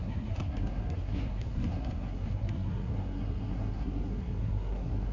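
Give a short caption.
Inside a moving Scania OmniCity double-decker bus on a Scania N230UD chassis.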